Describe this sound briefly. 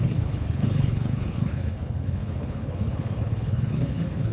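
A motorcycle running on the road with a steady low rumble.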